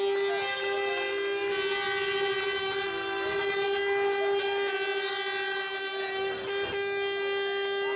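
A horn held in one long, steady blast of about ten seconds, with a second, shorter tone briefly sounding alongside it a couple of times.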